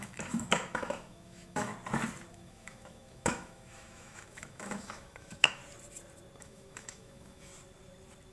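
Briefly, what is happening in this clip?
Hard plastic parts knocking and clattering as they are handled and set down on a tiled floor: a white plastic lid fitted with a PVC pipe and a PVC tube housing.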